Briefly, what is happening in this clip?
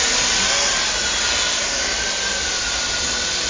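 Parrot AR.Drone quadcopter in flight close by: the steady buzzing whine of its four electric motors and propellers.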